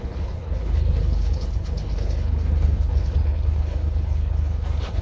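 A Scania N230UD double-decker bus's five-cylinder diesel engine and drivetrain running on the move, heard from the upper deck as a steady low rumble that grows louder about a second in, with faint rattles from the body.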